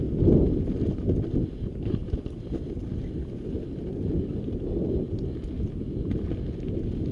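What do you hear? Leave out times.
Mountain bike descending a loose, stony dirt trail: tyres rumbling over gravel and rocks and the bike rattling, with wind noise on the microphone.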